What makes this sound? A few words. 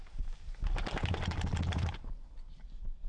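dog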